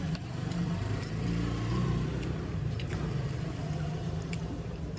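A motor vehicle engine running close by, a steady low hum, with a few light clinks of a spoon and fork against a plate.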